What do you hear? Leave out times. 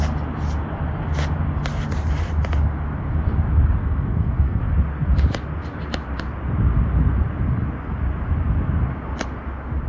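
Cleaning machinery running with a steady low hum and noise, with a few small clicks.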